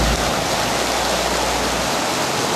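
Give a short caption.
Heavy rain pouring down steadily, with vehicles splashing through flooded street water. A low rumble swells a few times.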